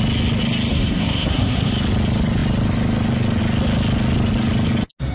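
A motor or engine running steadily with a constant low hum, cut off abruptly about four and a half seconds in and replaced by a different rumbling machine noise.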